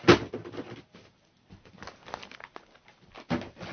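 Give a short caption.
Makeup items and their containers being put away by hand: a scattered run of clicks, knocks and thunks with rustling between them, and what sounds like a drawer being opened and shut.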